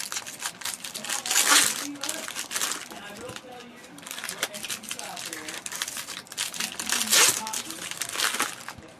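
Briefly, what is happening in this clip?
Trading card pack wrappers crinkling and crackling as packs are handled and opened.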